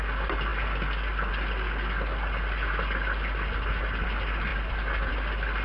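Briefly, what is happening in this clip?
Red fox eating meat scraps from a plate.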